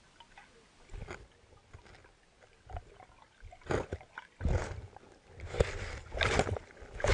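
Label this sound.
water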